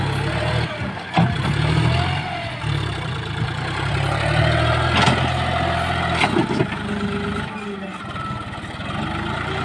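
John Deere 5036D tractor's three-cylinder diesel engine running steadily under load as its front loader digs into sand and soil, with a few sharp clunks from the loader and bucket.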